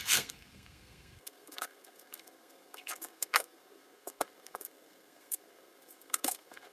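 Small metal clicks and light scrapes from a collar being worked off an Atlas 73 drill press spindle and the steel spindle and quill being handled. A sharp cluster of clicks comes at the start, then scattered faint ticks.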